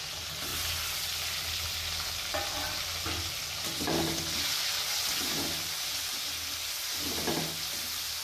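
Freshly added sliced onions sizzling in hot oil in a kadai, with a spatula stirring and scraping against the pan in short strokes about once or twice a second from about two and a half seconds in. This is the start of frying the onions until brown.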